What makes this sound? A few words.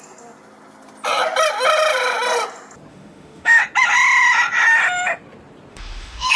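rooster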